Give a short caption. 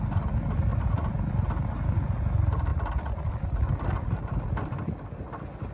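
Motor vehicle engine running while travelling along a rough country road, with road and wind noise.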